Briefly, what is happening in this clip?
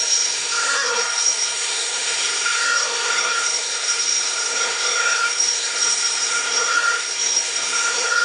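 Electric die grinder with a carving burr running at high speed against wood, a steady high whine over grinding noise, its pitch wavering a little as the burr bites in.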